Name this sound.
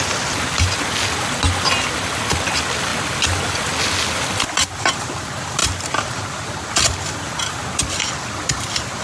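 knocks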